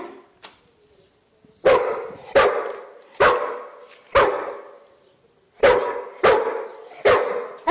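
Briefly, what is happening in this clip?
A dog barking.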